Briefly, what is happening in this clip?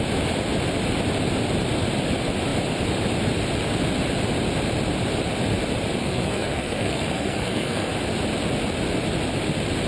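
Steady rush of wind over the microphone of a camera mounted on a hang glider in flight, the noise of the glider's airspeed.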